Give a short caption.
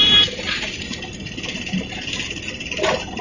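Belt-driven rag-shredding machine running as it tears old cloth into mattress filling: a steady hissing rush from the drum and belts.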